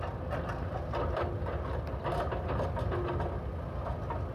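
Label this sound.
hydraulic breaker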